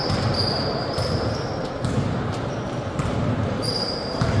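Basketball being bounced on a hardwood indoor court, with sneakers squeaking in short high chirps several times in the first second or so and again near the end, over the general noise of players moving in a gym hall.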